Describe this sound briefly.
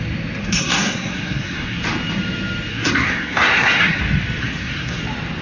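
Machine-shop noise among CNC routers: a steady low hum.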